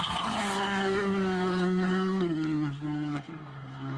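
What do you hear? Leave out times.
Rally car engine running hard at high revs as the car passes close and pulls away.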